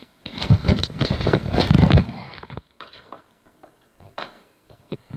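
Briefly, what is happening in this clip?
A phone being handled and repositioned right against its microphone.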